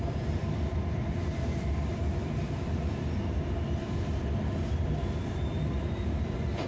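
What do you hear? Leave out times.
Steady mechanical rumble and hum of household appliance motors running.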